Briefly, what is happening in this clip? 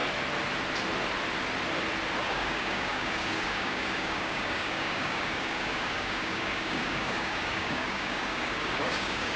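Steady hiss of background noise, with a few faint clicks and knocks scattered through it.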